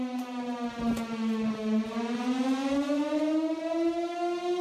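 Fire truck siren wailing: its pitch slides down for about two seconds, then winds back up and holds high.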